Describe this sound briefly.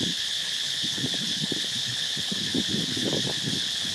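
A steady, high insect chorus drones throughout.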